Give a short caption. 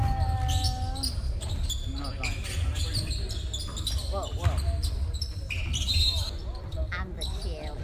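Basketball game on an indoor hardwood court: the ball bouncing repeatedly, with players' voices in the echoing gym.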